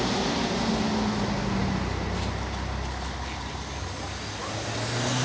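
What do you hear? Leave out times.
Diesel coach engine running as the coach pulls away up a street, its sound fading as it moves off.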